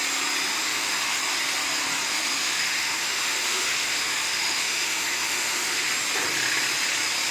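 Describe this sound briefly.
Handheld electric sheep-shearing clipper running steadily as it cuts through the fleece, a continuous motor buzz with a steady high whine.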